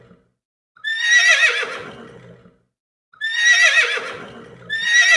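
Horse whinnying: three quavering, high-pitched neighs that each trail off lower, the first about half a second in and the last two close together near the end, after the fading tail of an earlier one.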